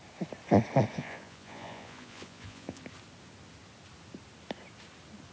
Sound effects > Animals
Senior Chihuahua Dreaming and Snoring
My senior chihuahua dreaming, snoring and twitching on the sofa. Closely recorded.